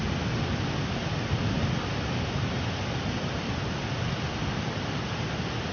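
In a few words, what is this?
thunderstorm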